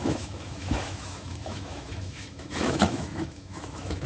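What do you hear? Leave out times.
Cardboard shipping box being handled and opened with a knife: irregular knocks and thumps on the box, with short stretches of scraping and rustling cardboard.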